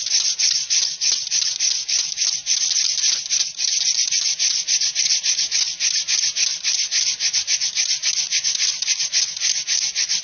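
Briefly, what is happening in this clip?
Hand-drill friction fire: a short wooden spindle is spun fast between the palms, its tip grinding into a wooden hearth board with a loud, steady, scratchy rasp.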